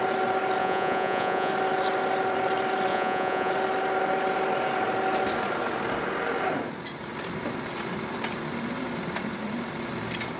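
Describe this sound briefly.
Metal lathe running while a twist drill bores into a spinning metal workpiece under flowing coolant: a steady machine hum with a held whine.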